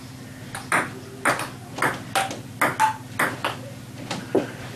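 Ping pong rally: the ball clicks sharply off the paddles and the table, about three clicks a second, often in quick bounce-and-hit pairs. It starts about a second in and stops shortly before the end.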